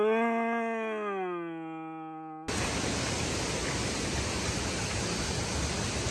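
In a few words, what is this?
red deer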